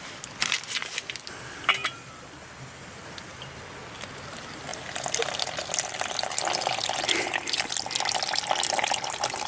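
A paper cocoa packet crinkling and being tapped out over a tin can in the first two seconds, then from about five seconds in hot water poured in a thin steady stream into the metal can, filling it.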